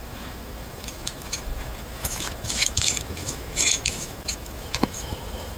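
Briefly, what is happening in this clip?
Small metal tools being handled over fabric: a few faint, sharp clicks.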